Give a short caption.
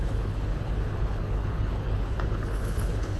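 Steady low rumble of outdoor street ambience, with a few faint high squeaks now and then.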